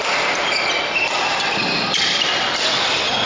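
Badminton rally: racquets striking the shuttlecock several times, with court shoes squeaking in short high chirps on the hall floor, over a steady din of the busy sports hall.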